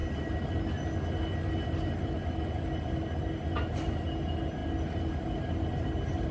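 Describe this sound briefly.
Indian Railways freight train of tarpaulin-covered BOXN open wagons rolling past at close range: a steady rumble and clatter of wagon wheels on the rails.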